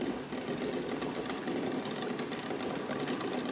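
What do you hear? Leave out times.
Eggs rattling against a stainless steel saucepan in water at a rolling boil: steady bubbling with a rapid, continuous knocking of shells on metal.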